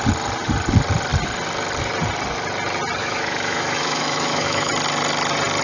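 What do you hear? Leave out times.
Small two-cylinder model steam engine running steadily, a continuous mechanical running sound.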